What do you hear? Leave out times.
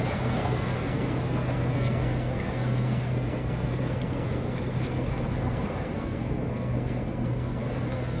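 A steady low engine hum that does not change, under wind buffeting the microphone and the wash of water: the ambience of a vessel's engine out on the harbour.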